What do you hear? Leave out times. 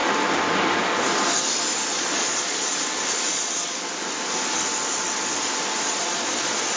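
C86-series 400 kJ hydraulic closed-die forging hammer.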